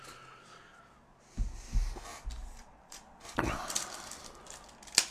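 A trading-card pack wrapper being handled and torn open, crinkling and crackling, with a couple of soft knocks about one and a half seconds in and sharp crackles near the end.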